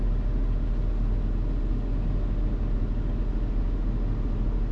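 Fendt 724 Vario tractor's diesel engine idling steadily, heard from inside the cab as an even low rumble.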